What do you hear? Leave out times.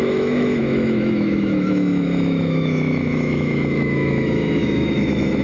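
Vintage modified race car's engine heard loud from inside the cockpit at racing speed, its pitch rising and falling several times as the car accelerates and lifts around the oval.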